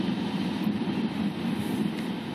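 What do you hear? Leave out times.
Inside a moving car's cabin.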